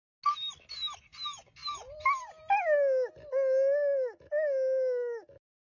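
Deer calling: a quick run of short, squeaky calls, each dropping in pitch, then from about halfway three longer, whining bleats that hold a steady pitch and fall away at the end.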